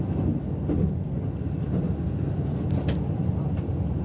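Running noise of the Yufu limited express, a diesel train, heard from inside the carriage: a steady low rumble from the wheels and engine. A few brief clicks come about three seconds in.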